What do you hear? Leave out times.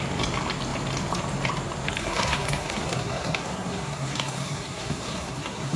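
Water poured in a steady stream into a plastic jar packed with sliced bamboo shoots, splashing and bubbling with many small crackles as it fills the gaps between the pieces; the jar is being topped up so the shoots are covered for pickling. A steady low hum runs underneath.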